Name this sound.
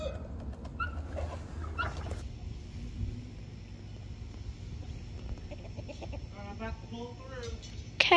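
rooster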